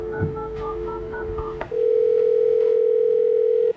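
Corded telephone heard through the handset: a steady dial tone under a quick run of about seven touch-tone key beeps, then a click and the ringback tone, one steady tone that sounds for about two seconds and cuts off as the number rings through.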